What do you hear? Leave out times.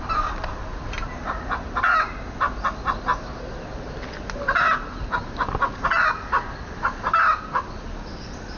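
Native chicken hen cackling.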